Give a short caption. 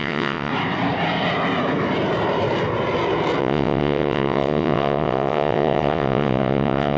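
Twin General Electric F404 turbofan jet engines of Blue Angels F/A-18 Hornets in a loud, continuous jet roar as the jets take off and climb away. The roar's tone sweeps slowly as the jets pass.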